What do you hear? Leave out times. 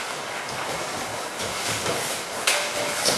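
Two fighters sparring barefoot on gym mats.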